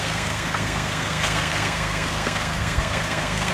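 Shallow stream water running steadily, a continuous even rush.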